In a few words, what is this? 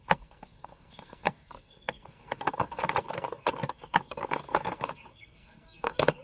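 screwdriver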